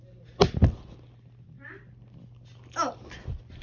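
Two sharp knocks in quick succession about half a second in, as a child moves about right next to the propped-up phone, then a brief vocal sound from him near the end, over a low steady hum.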